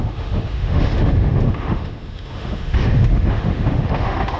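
Wind buffeting the microphone with the rattling and knocking of a downhill mountain bike over rough trail. It eases off briefly a little after two seconds in, then picks up again.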